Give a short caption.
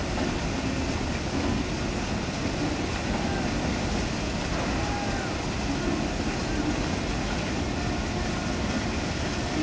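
Railroad freight cars rolling slowly on the track during a switching move: a steady rumble of wheels on rail.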